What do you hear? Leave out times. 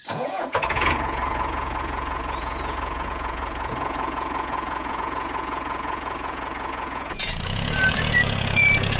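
Tractor engine starting and running steadily.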